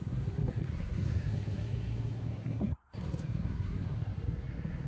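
Road traffic passing close by: car and bus engines running over a deep rumble. The sound cuts out for a moment a little past halfway through.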